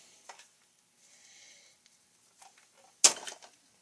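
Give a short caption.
Small tools and parts being handled on a workbench: several sharp clicks and knocks.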